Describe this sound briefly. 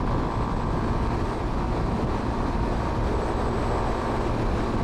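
Yamaha Fazer 250's single-cylinder engine running steadily at highway cruising speed, mixed with wind rushing over the microphone.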